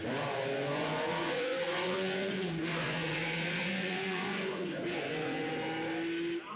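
Lancia Stratos rally car's V6 engine accelerating hard, its pitch climbing and dropping sharply at three upshifts, about two and a half seconds in, about four and a half seconds in and near the end. Loud.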